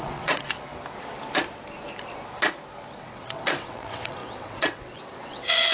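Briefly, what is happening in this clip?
Power drills at work on a house wall. About eight sharp clicks come first.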